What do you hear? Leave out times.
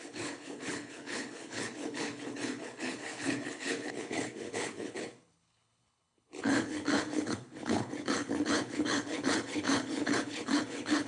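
Hand saw cutting tenon cheeks into a hardwood transom board, with rhythmic back-and-forth rasping strokes.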